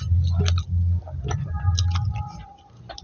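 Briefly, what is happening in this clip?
Close-miked chewing and wet mouth smacking of two people eating soft fried luchi and potato curry by hand: a low, uneven chewing sound in stretches with short breaks, dotted with many small clicks and smacks.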